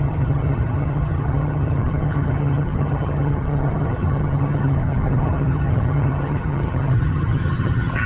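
A crow caws once near the end, over a low rumble like wind on the microphone that grows louder shortly before. Earlier, a faint high chirp repeats about twice a second.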